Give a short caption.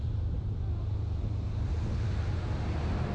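A small open sightseeing boat's engine running steadily with a low hum, under the rush of water past the hull and wind on the microphone.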